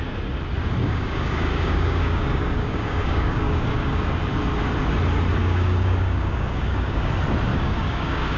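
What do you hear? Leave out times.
Honda CG 160 Titan motorcycle's single-cylinder four-stroke engine running steadily while climbing a mountain road, a low engine hum under steady rush of wind and road noise.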